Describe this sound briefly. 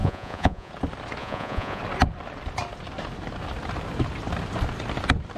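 Steady rain falling on a wet outdoor stall, with sharp knocks of a heavy knife chopping skipjack tuna on a wooden board.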